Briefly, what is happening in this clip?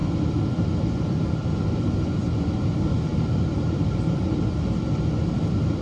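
Boeing 777-200's GE90 turbofan engine running at climb power, heard from a cabin seat beside it as a loud, steady rumble with airflow noise.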